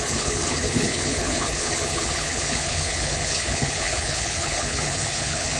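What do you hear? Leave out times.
Steady, even rushing noise in a small tiled bathroom.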